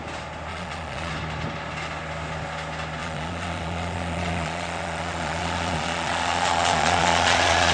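Airbus A321-231 jet airliner's twin IAE V2500 turbofans at takeoff power as it lifts off and climbs out: steady jet engine noise with a low hum underneath, growing louder and loudest near the end.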